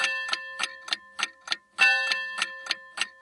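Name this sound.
clock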